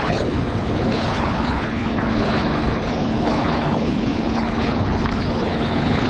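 Two-stroke enduro motorcycle engine running under heavy wind noise on the microphone, settling to a steady pitch from about a second in.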